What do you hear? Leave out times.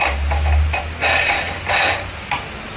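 Sharp metal clicks and light knocks from fitting an adaptor end cap onto a Wahoo Kickr trainer's axle.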